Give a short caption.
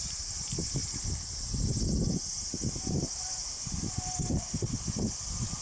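Wind buffeting the microphone in irregular gusts, over a steady high-pitched insect hiss.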